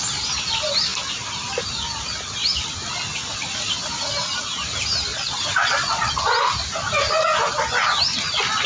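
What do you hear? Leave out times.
Chickens clucking and chirping, many short calls scattered throughout.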